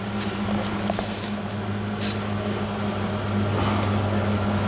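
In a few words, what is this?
machine hum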